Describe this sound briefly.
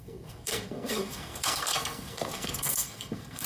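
A metal hose clamp and a chrome two-stroke expansion chamber clink and rattle as they are handled.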